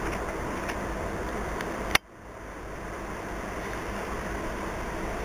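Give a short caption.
Steady rushing background noise.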